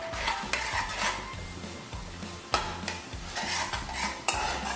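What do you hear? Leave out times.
A spatula stirring and scraping onions and freshly added ground garam masala frying in ghee in a pan, with a steady sizzle.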